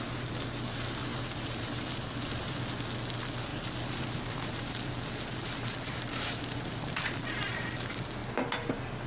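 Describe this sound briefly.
Bread dough sizzling on a hot electric waffle iron: a steady hiss over a low hum.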